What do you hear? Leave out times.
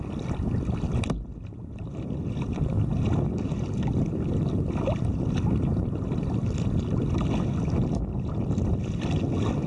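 Wind buffeting the microphone of a camera mounted on a kayak's bow, a loud, low rumbling rush, with short splashes of choppy water against the hull.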